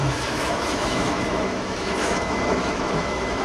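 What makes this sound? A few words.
car engine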